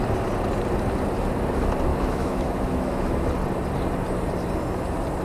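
Toyota Land Cruiser 80 cruising on an asphalt road, heard from inside the cabin: a steady mix of engine and tyre noise with no sudden events.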